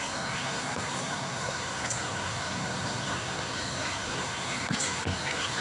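Steady outdoor hiss with a low hum for the first few seconds, broken by a few sharp, short knocks: one about a second in, a close pair about five seconds in, and one more near the end.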